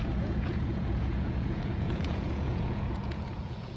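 Motor vehicle engine running nearby, a steady low rumble that fades away over the last second.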